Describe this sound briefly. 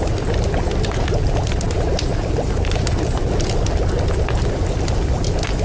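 Steady running-water ambience, a constant bubbling wash with scattered small clicks and pops through it.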